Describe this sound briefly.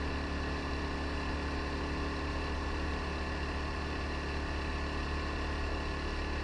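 Mokai motorized jet kayak's small single-cylinder four-stroke engine running at a steady cruising throttle: a constant drone with a low hum that holds even throughout.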